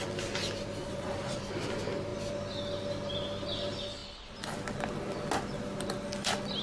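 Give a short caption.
Silicone spatula stirring flour into cake batter in a glass bowl, with soft scraping.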